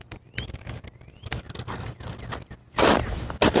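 Handling noise from a phone held against a padded nylon jacket: scattered small clicks and rubs, then a louder rustle of fabric about three seconds in.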